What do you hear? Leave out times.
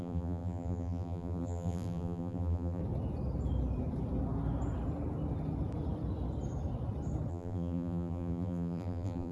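Scattered short, high-pitched bird chirps over a steady low outdoor rumble.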